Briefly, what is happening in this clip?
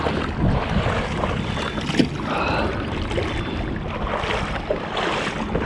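Wind buffeting the microphone over water lapping and sloshing around a fishing kayak.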